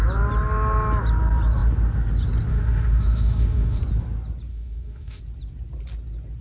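Low wind rumble on the microphone that dies away after about four seconds. About half a second in comes a single low, drawn-out animal call lasting about a second. Small birds chirp now and then throughout.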